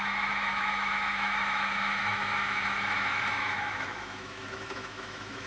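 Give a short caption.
Mini mill spindle motor running steadily with a small twist drill boring a hole into a brass bush, a steady whine with fixed tones.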